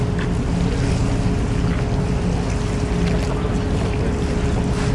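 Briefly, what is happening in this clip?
Steady low drone of a ship's engine with a constant hum, over a light wash of wind and water.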